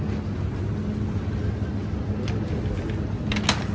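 Supermarket background noise: a steady low hum, with a few short sharp clicks, the loudest near the end.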